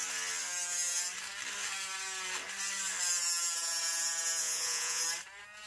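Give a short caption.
Handheld electric die grinder with a carbide bit cutting into a statue to sever the metal armature wire holding its cape. The motor whines with a gritty grinding hiss, its pitch sagging as the bit bites under load.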